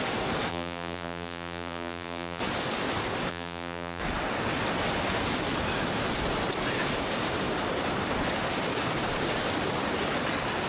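Whitewater rapids rushing steadily and loudly around a kayak running them, with water splashing over the bow.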